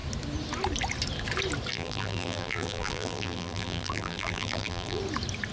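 Hands washing rat carcasses in an aluminium basin of water: splashing and trickling, with many short, sharp drips and splashes scattered throughout.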